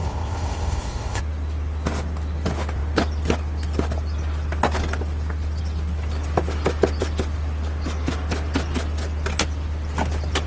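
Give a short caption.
Kitchen knife slicing peeled eggplant on a plastic cutting board: irregular sharp knocks of the blade striking the board, over a steady low hum.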